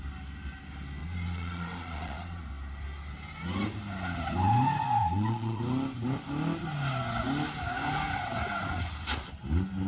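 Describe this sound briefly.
Vauxhall Nova hatchback's engine revving up and down again and again as it is thrown around a tight coned course, with tyres squealing at times.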